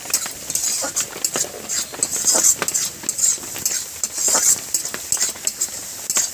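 Onions frying in hot oil with a steady sizzle, while a spatula scrapes and clinks against the pan in quick, irregular strokes as the freshly added turmeric is stirred in.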